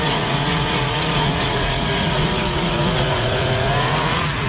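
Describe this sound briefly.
Power ice auger running steadily as its spiral bit drills a hole through lake ice.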